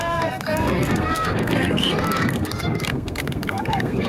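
Young footballers shouting and calling out, several high voices overlapping, over a steady rumble of wind on the microphone.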